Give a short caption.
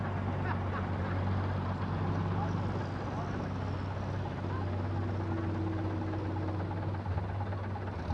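Diesel engine of a rear-engined double-decker bus running steadily as the bus pulls away across a grass field, with a low, even drone.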